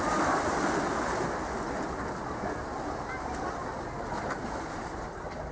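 Sea waves washing and splashing against the boulders of a rocky breakwater, loudest about half a second in, then a steadier wash.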